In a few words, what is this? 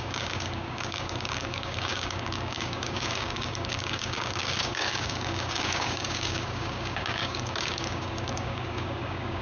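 plastic packet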